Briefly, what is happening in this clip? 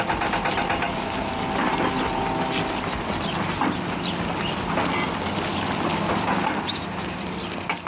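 A herd of goats bleating, several animals calling over one another.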